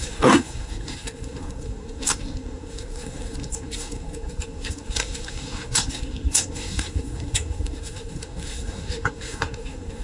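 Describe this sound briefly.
Small hand tools clicking and tapping on the small parts of a DJI Mini 3 Pro drone gimbal during repair. The clicks are scattered and sharp.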